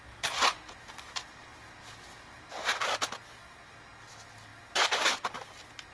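Steel shovel scooping concrete out of a wheelbarrow and tipping it into a post hole: three gritty scrapes about two seconds apart.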